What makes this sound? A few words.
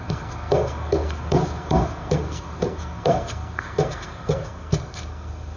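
potato stamp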